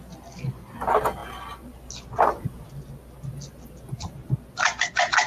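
Handling noises as small items are packed into a plastic jar: a few faint rustles and taps, then a quick run of clicks and crinkles near the end.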